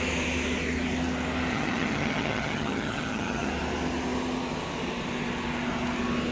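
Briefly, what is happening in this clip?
JCB JS 215 tracked excavator's diesel engine running steadily, a constant drone with a low hum beneath it.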